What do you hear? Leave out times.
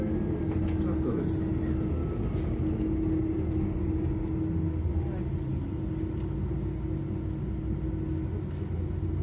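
Interior of a MAN city bus.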